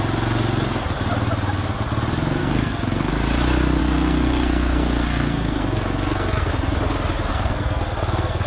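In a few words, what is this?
motor scooter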